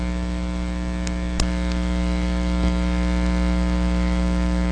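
Mains hum on an audio line fed through a long microphone cable run: a steady electrical hum with a stack of overtones. A single sharp click sounds about one and a half seconds in.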